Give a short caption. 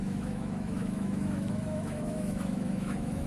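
Petrol push lawn mower running at a distance with a steady engine drone as it cuts the grass.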